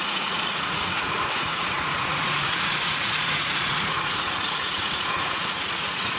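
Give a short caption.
Electric jigsaw running steadily, its narrow blade cutting out fretwork lettering in a wooden panel.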